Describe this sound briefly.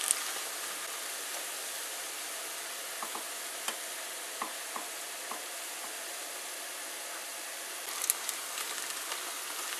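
Vegetable pakoras deep-frying in hot oil in a metal pot: a steady sizzle.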